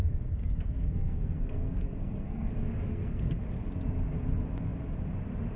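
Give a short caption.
Steady road and engine rumble heard inside the cabin of a Honda Civic Type S GT diesel at cruising speed.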